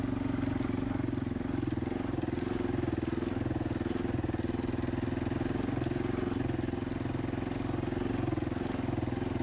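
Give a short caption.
Quad (ATV) engine running steadily while riding along a dirt trail. Its note stays even.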